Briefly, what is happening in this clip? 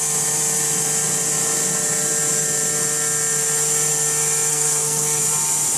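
CNC door lock boring machine running: a constant high-pitched whine from its high-speed spindle over a steady hum.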